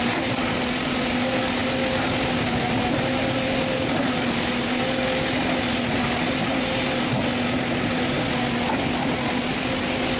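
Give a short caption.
JCB 3DX backhoe loader's diesel engine running.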